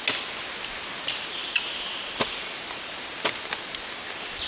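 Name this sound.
shovel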